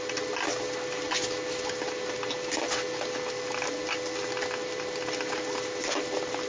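Pliers and 3D-printed plastic frame parts clicking and tapping as rubber vibration dampener balls are worked through the plate's holes: scattered faint clicks, a few louder ones about a second in, near three seconds and near six seconds, over a faint steady hum.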